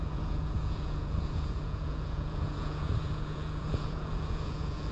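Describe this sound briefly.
A fishing boat's engine running steadily under way, a constant low hum, with wind buffeting the microphone and water noise.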